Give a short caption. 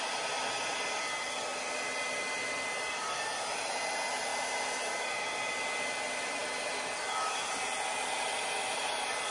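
Drew Barrymore Flower hair dryer running steadily, blowing wet acrylic paint across a canvas.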